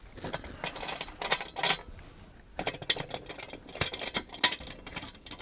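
Wing-nut clamps on a depressurized pressure pot's metal lid being loosened and swung aside by hand: a run of metallic clicks and rattles in two bursts, the second starting about two and a half seconds in.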